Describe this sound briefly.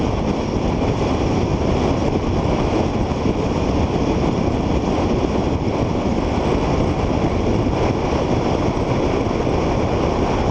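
A car running at speed, a steady mix of engine, tyre and wind noise with no marked rise or fall.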